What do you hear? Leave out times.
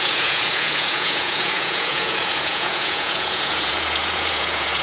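Meat and potato pieces frying in oil in a black wok, a steady sizzle.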